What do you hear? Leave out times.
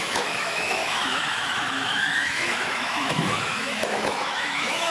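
Several radio-controlled UTV race cars running at speed, their motors whining and rising and falling in pitch as the throttle changes, with a few sharp clicks.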